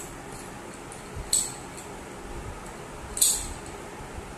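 Small hard object handled in the hands, giving two sharp clicks or clinks about two seconds apart, with a few faint ticks before them.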